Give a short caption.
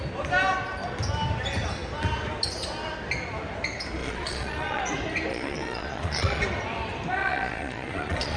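A basketball being dribbled on a hardwood gym floor, repeated thumps under the indistinct voices of spectators and players echoing in the gym.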